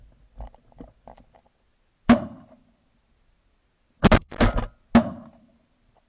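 Duck hunters' shotguns firing: one shot about one and a half seconds in, then three shots close together between about three and a half and four and a half seconds in.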